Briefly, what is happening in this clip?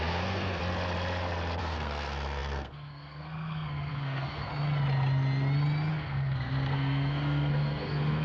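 A CVR(T) Scimitar light tank driven hard over rough ground, its engine note rising and falling again and again as it revs and eases off.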